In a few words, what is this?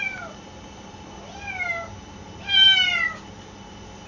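kitten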